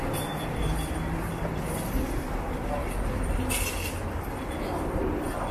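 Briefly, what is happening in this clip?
Busy city street ambience.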